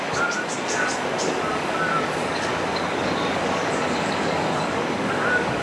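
Steady wind rushing, with small birds chirping now and then and a brief quick trill about four seconds in.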